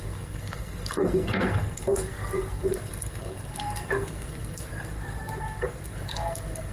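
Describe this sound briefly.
Peanuts and egg frying in a pan with a faint sizzle, and a fork clicking against the pan a few times. Chickens cluck in the background.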